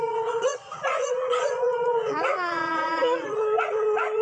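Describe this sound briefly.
Several dogs howling together in long, overlapping howls.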